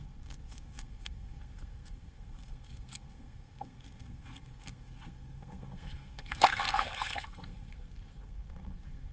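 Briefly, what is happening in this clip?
A knife scraping scales off a small fish on a wooden board, in many short, quick strokes.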